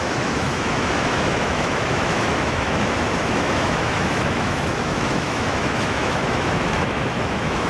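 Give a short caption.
Bobsleigh runners hissing and scraping over the ice at high speed, with rushing wind on the sled-mounted microphone: a loud, steady rush of noise.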